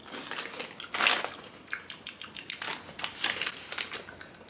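Chili and cheese corn chips being bitten and chewed: a string of irregular crunches, loudest about a second in.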